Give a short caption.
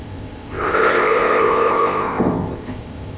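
A woman's slow, deep breathing during a guided breathing exercise.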